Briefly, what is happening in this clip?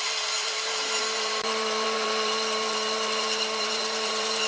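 Vertical bandsaw running with a steady motor hum while its blade rips lengthwise through a log, a continuous hiss of cutting over the hum.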